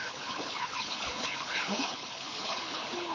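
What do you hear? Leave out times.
Sea water splashing around children wading and floating in the shallows.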